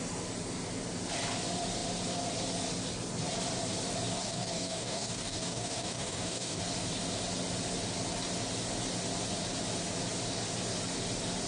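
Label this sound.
water tap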